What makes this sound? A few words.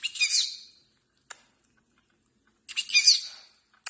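parrot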